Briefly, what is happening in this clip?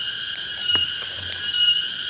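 Several sharp snips of scissors pruning cubeb shoots, spaced irregularly.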